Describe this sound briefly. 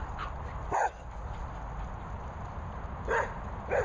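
Dogs barking as they chase and play.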